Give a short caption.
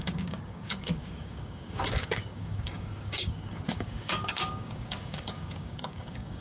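Steel lug nuts being worked off the wheel studs with a breaker bar and socket: a long string of sharp metal clicks and clinks, a few of them ringing briefly like a ping, coming in flurries.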